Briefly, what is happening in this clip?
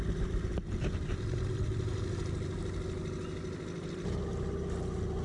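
Outboard motor running steadily, pushing a small aluminium boat along under way.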